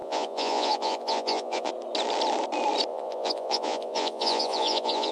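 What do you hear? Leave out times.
Constant crackling noise like static on the nest-cam microphone, a dense hiss with rapid flickering breaks.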